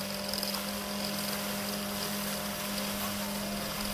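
Small fishing boat's engine running at a steady high speed, a constant hum over the rush of wind and water as the hull moves through the sea.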